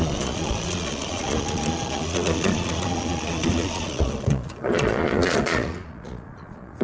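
A steady mechanical whir that cuts in sharply and runs for about five seconds, then a quick run of loud metal clanks and one more clank about a second and a half later.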